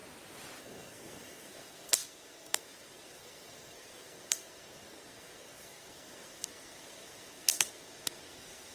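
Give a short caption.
Campfire wood crackling.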